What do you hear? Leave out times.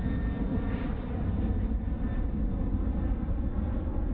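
Steady low rumble of a slow line of police cars driving past.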